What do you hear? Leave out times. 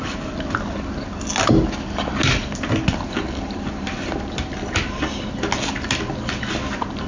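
Close-up eating sounds of pan-fried dumplings (potstickers): chewing and biting, with sharp clicks of a fork against the plate.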